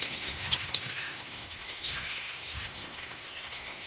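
Handheld shower head spraying water over a small wet dog in a bathtub: a steady hiss of spray with light splashes and drips.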